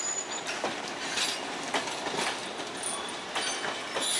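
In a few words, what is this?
train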